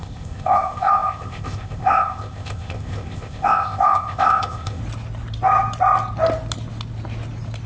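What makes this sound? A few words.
dog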